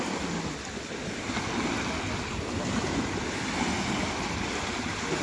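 Small waves washing onto the shore, with wind buffeting the microphone.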